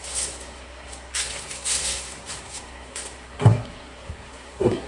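Several short, soft rustling and shaking noises as salt is shaken out over the turkey leg, then two brief low thuds near the end.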